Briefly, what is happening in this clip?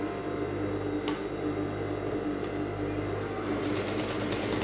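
Industrial sewing machine stitching a fabric strip down along one edge, with a steady motor hum.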